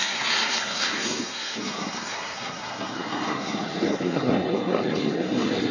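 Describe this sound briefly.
Fighter jet engines running at high power as the jets make low passes, a continuous loud rushing noise.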